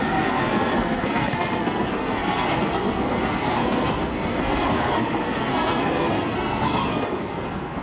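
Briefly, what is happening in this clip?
Freight train of container wagons hauled by a JR Freight EH500 electric locomotive, running past at speed close by. It makes a steady rushing rumble with a regular clickety-clack of wheels over rail joints.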